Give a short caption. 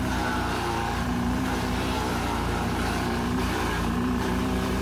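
Forage chopper driven by a small stationary engine, running steadily as dry corn stalks are fed into the blades. The engine pitch sags briefly a couple of times under load, over the rough rustle of the straw being chopped.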